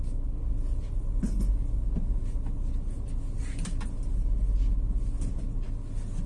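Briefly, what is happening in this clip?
Mercedes OM936 inline-six diesel of a Citaro C2 G articulated bus idling steadily, heard from inside the passenger cabin, with a constant low rumble.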